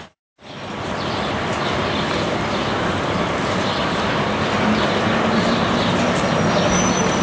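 Steady outdoor city noise that cuts out briefly about half a second in. From about halfway a low hum grows louder as a Moscow monorail train approaches on its elevated track, with a couple of short high tones near the end.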